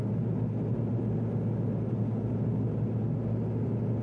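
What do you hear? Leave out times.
Steady cabin drone of a Pilatus PC-12 in flight: its single Pratt & Whitney PT6A turboprop engine and propeller heard from inside the cabin, a loud constant drone with a strong low hum and a rushing noise over it.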